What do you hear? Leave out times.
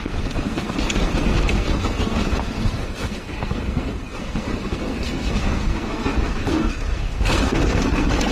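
Mountain bike riding down a wet, muddy trail: tyre noise on wet ground and frequent clattering knocks as the bike goes over bumps and roots, with wind on the microphone.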